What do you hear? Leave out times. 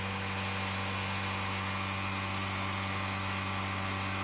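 Yard Machines riding mower's 17.5 hp twin-cylinder engine running at a steady, unchanging speed, heard up close.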